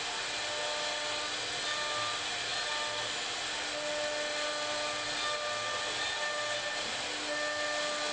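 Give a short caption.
CNC router spindle running steadily, its bit carving relief into a wooden panel: a constant hiss and cutting noise with a steady whine whose tones drop in and out as the cutter moves.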